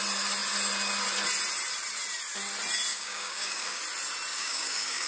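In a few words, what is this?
circular saw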